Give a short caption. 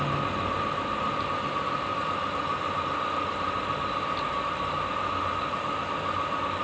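A steady mechanical hum with a constant whine, like a motor running, with a few faint clicks of fingers on a steel plate.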